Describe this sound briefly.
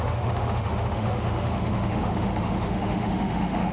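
Hot rod engine running at low speed as the car creeps past, a loud steady rumble whose pitch sways gently up and down.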